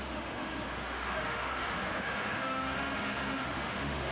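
Steady engine hum and tyre noise of a vehicle driving on an unpaved dirt road, heard from inside the cabin.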